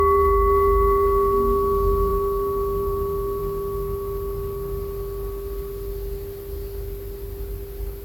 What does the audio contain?
Sound effects > Objects / House appliances
A metal lampshade rich in overtones being hit by a pair of scissors in a quiet soundscape. Recorded using a Samsung phone microphone in close vicinity to the object being hit. Microphone is positioned approximately 10cm underneath the lampshade